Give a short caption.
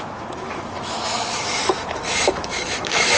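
Stanley knife blade scraping and scoring across vinyl decal lettering on a fibreglass hull, in irregular strokes with small clicks and ticks of the blade.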